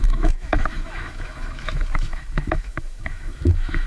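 Irregular knocks and clunks on a plastic kayak hull and its camera mount, over a steady low rumble of wind on the camera.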